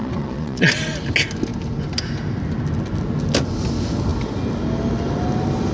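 Car driving slowly through town, heard from inside the cabin: a steady engine and road rumble. A sharp knock about half a second in and a couple of softer clicks, with a faint rising whine over the last two seconds.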